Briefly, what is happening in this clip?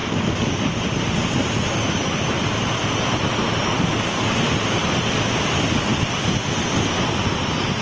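Steady rushing wind on the microphone and road noise of a vehicle driving along a winding mountain road, with a faint steady high whine above it.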